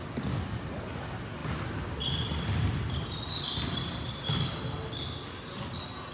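A basketball bouncing on a hardwood court, with short high sneaker squeaks scattered throughout and a louder high-pitched sound near the end.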